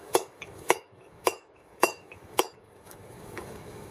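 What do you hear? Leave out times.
Round wooden mallet driving a hand chisel into a block of carving stone.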